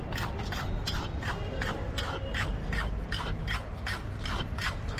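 Flat metal spatula scraping popcorn kernels and hot salt around a large iron kadhai in quick, even strokes, about three a second, over a steady low rumble.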